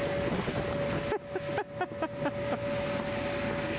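Electric blower of an inflatable bouncy castle running, a steady hum over rushing air, with a short laugh about two seconds in.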